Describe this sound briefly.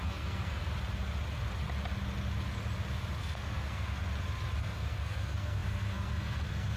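Steady low rumble with a hiss above it and a faint hum, even throughout, with no single event standing out.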